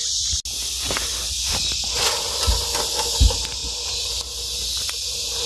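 A steady high hiss, broken by a brief dropout less than a second in, with a few dull low thumps later on.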